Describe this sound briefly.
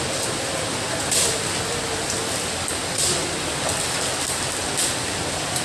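Blouses being handled and held up: a few sharp fabric rustles and snaps.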